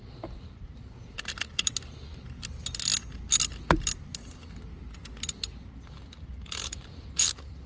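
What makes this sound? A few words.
ratchet wrench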